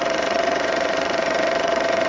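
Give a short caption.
Super 8 film projector running: a steady mechanical whirr and clatter with a constant hum.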